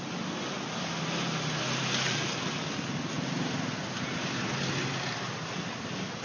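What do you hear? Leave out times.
Motor scooters and small motorcycles riding one after another through a narrow lane.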